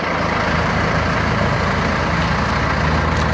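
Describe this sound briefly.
Ingersoll-Rand telehandler's engine running steadily as the machine drives slowly across gravel.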